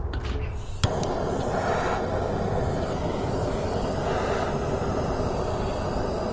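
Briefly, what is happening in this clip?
Sticks being laid on a fire grate with light knocks.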